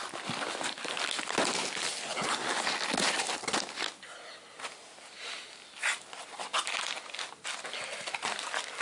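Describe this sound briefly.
Crumpled kraft packing paper crinkling and a cardboard shipping box being handled, in irregular crackles with sharp knocks.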